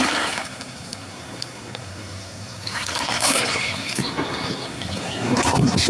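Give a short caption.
A hooked smallmouth bass splashing at the surface of a river in a series of short bursts.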